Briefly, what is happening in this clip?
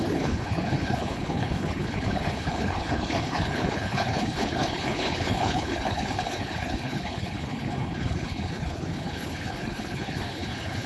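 BNSF manifest freight train's cars rolling past, with a steady rumble and clatter of steel wheels on the rails that slowly eases.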